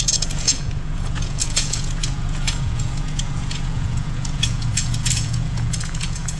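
Footsteps crunching irregularly on a gravel and dirt campsite over a steady low rumble.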